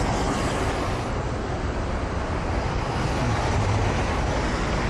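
Steady outdoor noise of wind on the microphone mixed with the rumble of vehicles and traffic around a port terminal lot. It begins abruptly just after the start, replacing the quieter in-car sound.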